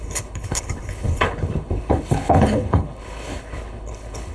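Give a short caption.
Fork beating eggs in a ceramic bowl: metal clinking and tapping against the bowl at irregular intervals.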